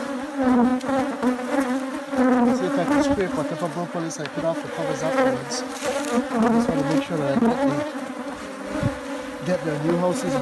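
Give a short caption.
Honeybees buzzing around an opened hive.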